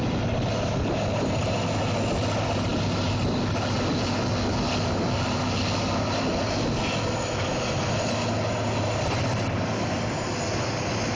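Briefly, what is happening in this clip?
2004 Morbark 5600 horizontal grinder running under load: its diesel engine drones steadily while the mill grinds wood. This makes a loud, dense, unbroken rumble with scattered knocks.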